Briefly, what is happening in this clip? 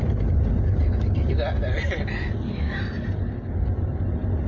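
Steady low rumble of an automatic car being driven, heard from inside the cabin.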